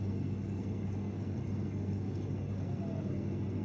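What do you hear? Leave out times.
Cabin drone of an ATR 72 twin-turboprop airliner in flight on its descent: a steady deep hum from the propellers over the rush of engine and airflow noise.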